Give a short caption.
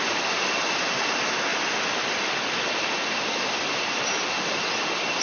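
Steady rushing of a stream flowing below, with a thin, steady high tone running through it.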